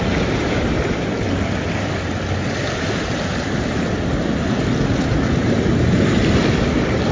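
Sea waves washing and breaking over shoreline boulders: a steady rushing surf that swells a little near the end.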